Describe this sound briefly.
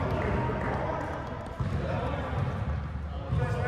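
Volleyball rally in a large gym: a few sharp slaps of hands and forearms striking the ball, with players' voices calling and chatting throughout.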